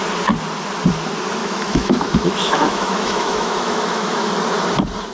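Honeybees of a caught swarm buzzing steadily, with a few knocks on a wooden swarm trap box and one loud thump near the end as the box is jarred to shake the bees to its bottom.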